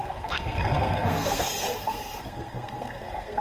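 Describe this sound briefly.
Scuba diver breathing through a regulator underwater.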